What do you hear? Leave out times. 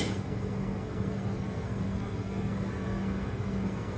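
Steel spatula clinking and scraping on a flat iron griddle, with single strikes.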